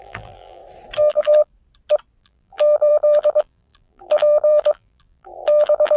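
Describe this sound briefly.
Morse code sidetone from a Xiegu X6100 transceiver.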